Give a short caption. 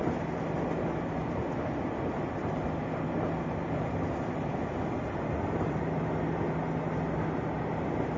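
Interior of an SNCF X73500 diesel railcar running along the line.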